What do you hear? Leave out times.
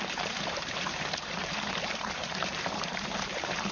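A steady stream of water pouring from a spout and splashing into a pool, an even, unbroken splashing with no change in flow.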